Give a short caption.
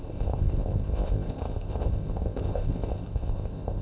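Enduro mountain bike rolling fast down a dirt trail, heard from a handlebar-mounted camera.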